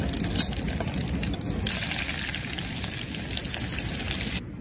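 Seeds sizzling and crackling in hot mustard oil in a small camping pot on a gas-canister stove. The sizzle stops abruptly about four and a half seconds in.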